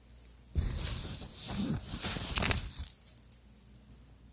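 Stacked metal bangle bracelets and charms jingling and rustling for about two seconds as an arm is raised, with one sharper clink near the end.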